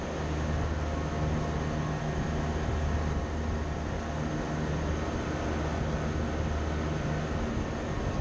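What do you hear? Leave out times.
Steady, loud low drone of running machinery, with a few faint steady tones above it.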